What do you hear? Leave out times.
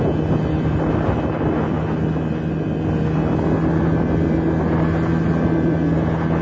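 Speedboat engine running steadily at speed, with wind on the microphone.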